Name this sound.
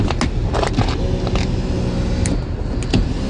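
seat motor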